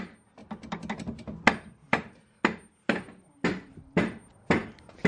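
Hammer tapping a splined billet axle stub through the rear wheel hub, the splines a tight fit. It makes a run of sharp strikes, about two a second, with quicker lighter knocks in the first second and a half.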